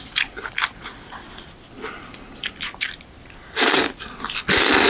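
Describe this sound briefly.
Close-miked eating of bibimmyeon (spicy cold noodles) with raw beef. Soft wet chewing and small mouth clicks come first.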